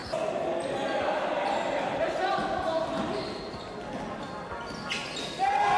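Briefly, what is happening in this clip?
Basketball bouncing on a hardwood gym floor during play, with players shouting to each other, all echoing in a large sports hall.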